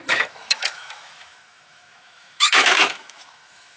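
Gas lift strut's end fitting being worked onto the hood's ball stud: a few light clicks, then about two and a half seconds in a loud, half-second clatter as it snaps on.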